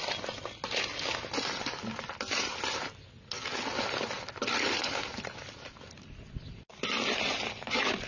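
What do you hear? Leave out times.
Crabs and metal cookware.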